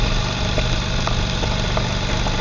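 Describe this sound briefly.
Motorcycle riding at highway speed, heard from a camera mounted on the bike: wind and road noise over a steady engine drone.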